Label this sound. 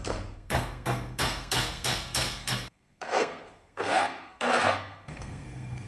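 drill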